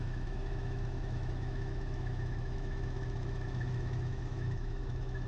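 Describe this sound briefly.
Diesel engines running steadily close by.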